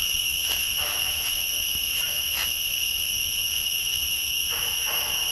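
Insects trilling in one steady, unbroken high-pitched drone, with a few faint soft rustles.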